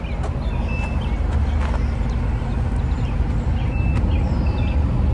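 Outdoor ambience: a steady low rumble with a few faint clicks and several short, high chirps.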